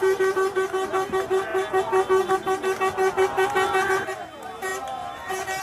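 A horn sounding in rapid short blasts, about five a second, over a crowd of fans shouting and chanting; the honking breaks off about four and a half seconds in and starts again near the end.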